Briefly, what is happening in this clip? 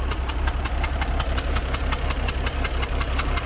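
Magirus Deutz truck's air-cooled Deutz diesel engine running at idle.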